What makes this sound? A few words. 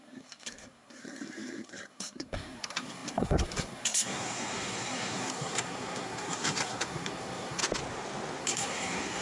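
angle grinder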